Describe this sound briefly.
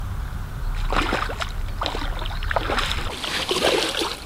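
A hooked trout thrashing at the surface close to the bank, splashing in short irregular bursts as it is played toward the landing net.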